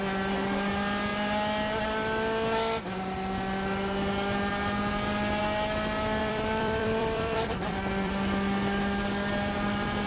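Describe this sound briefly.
Onboard sound of a Spec Racer Ford Gen3's Ford four-cylinder engine at racing revs, held near 6,000 rpm.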